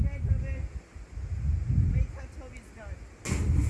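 Low wind rumble on the microphone with faint distant voices, then near the end a sudden loud splash as a cliff jumper plunges into a deep rock pool, the water still churning afterwards.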